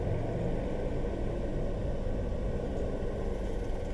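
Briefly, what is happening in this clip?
Car driving through city traffic, with steady engine and road noise.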